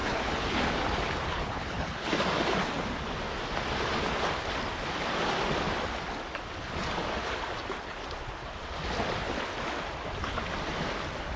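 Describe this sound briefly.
Small waves washing against a lake shore.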